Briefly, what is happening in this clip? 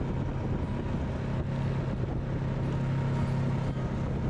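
ATV engine running steadily while riding.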